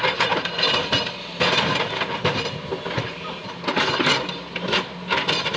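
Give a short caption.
A Foton crawler excavator runs while its bucket breaks up and scrapes slabs of old asphalt road. The engine hum is steady under a dense, irregular string of cracking, knocking and scraping sounds.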